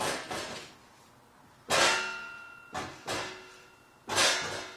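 Several sharp metal clanks from a sheet metal shear being worked, some in close pairs and roughly a second apart, each ringing briefly.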